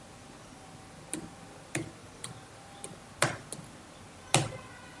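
Computer keys being tapped: about seven sharp, irregular clicks over a few seconds, the loudest two about three and a half and four and a half seconds in.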